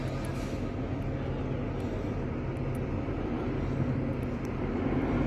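A train running steadily: a low mechanical hum under an even rumble, getting a little louder near the end.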